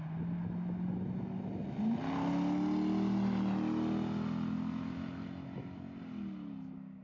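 Straight-piped 3.2-litre V8 of a 2001 Jaguar XJ8, with open exhaust from the manifold, driving past under acceleration. About two seconds in, the engine note jumps louder and rises in pitch. It holds, then drops and fades away near the end.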